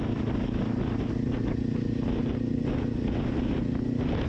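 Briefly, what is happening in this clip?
Kawasaki Ninja 400's parallel-twin engine running while the motorcycle is ridden, heard from the rider's position.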